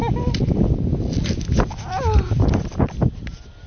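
Wind buffeting the microphone in an uneven low rumble, with a short whoop from a person that falls in pitch about two seconds in and a few sharp clicks.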